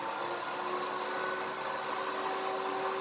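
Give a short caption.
Table-mounted router motor switched on under a 14-degree dovetail bit.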